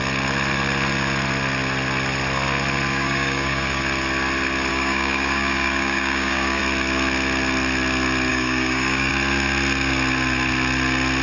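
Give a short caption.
Airboat engine and propeller running at speed, a loud steady drone.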